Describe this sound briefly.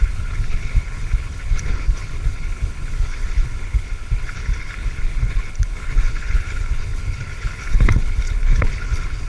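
Mountain bike rolling fast down a dirt trail, heard through a handlebar-mounted camera: a steady low rumble of tyres and frame vibration with wind buffeting the microphone.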